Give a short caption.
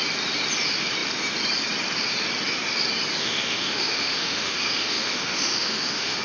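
Evening insect chorus.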